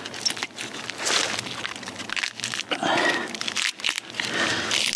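Splintered wood at the broken top of a stump cracking and crackling as a long split strip of nearly dead wood is pried and torn off by hand: a run of irregular sharp snaps and small crackles.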